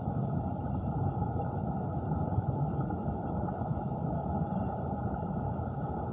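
Steady, muffled rush of stream water recorded underwater, deep and even, with no separate splashes or knocks.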